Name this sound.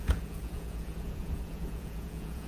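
electrical hum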